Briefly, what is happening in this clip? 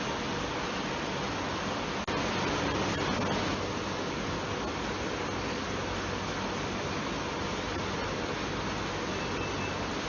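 Can sleeving line with a sleeve applicator and shrink tunnel running on 500 ml beer cans.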